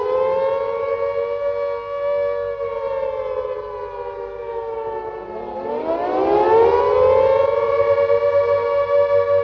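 British World War II air raid siren sounding its wailing warning. The pitch climbs and holds, sinks slowly from about two and a half seconds in, then winds up again about five and a half seconds in and holds high.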